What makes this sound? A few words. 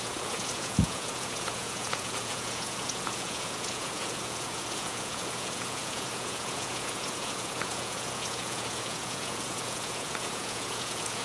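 rain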